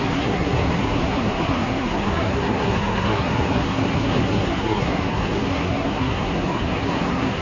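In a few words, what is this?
wind noise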